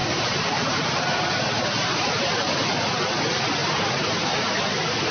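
Steady, even background hiss with no distinct events, strongest high up.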